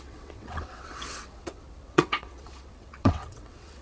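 A tin of snuff being handled: a few soft clicks and taps, with a brief rustle about a second in.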